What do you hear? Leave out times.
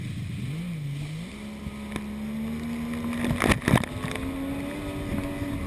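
Jet ski engine under way over choppy water, revving up and down as the throttle and load change.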